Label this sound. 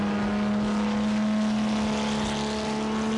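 race car engine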